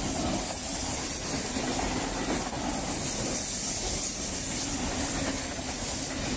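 A V set double-deck intercity electric train running past at speed: a steady, loud noise of wheels on rails with a strong high hiss.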